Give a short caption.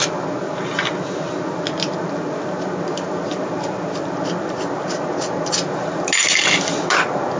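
Small metal parts of a baitcasting reel clicking and clinking as it is taken apart by hand with a screwdriver, with pieces set down on metal parts trays; scattered single clicks and a few louder clusters of clinks, over a steady low background hum.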